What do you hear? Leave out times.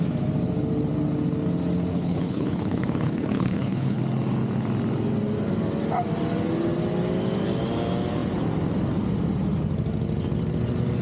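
A continuous stream of many motorcycles riding past, their engines running together in a steady drone.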